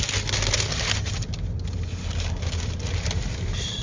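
Tissue paper rustling and crinkling as hands fold it back from a pair of sneakers in a shoebox, over the steady low rumble of a car's cabin on the move.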